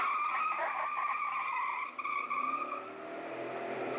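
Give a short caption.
Car tyres squealing as a car pulls away hard.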